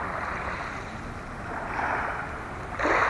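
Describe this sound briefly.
Small waves lapping on a pebble shore.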